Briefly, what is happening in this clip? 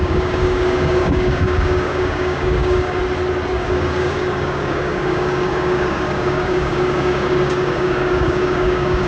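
Skid-steer loader engine running steadily with a constant drone.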